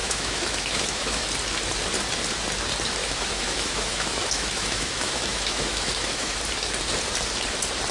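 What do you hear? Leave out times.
Steady rain falling through trees onto leaves, an even hiss of rainfall with single louder drips standing out now and then.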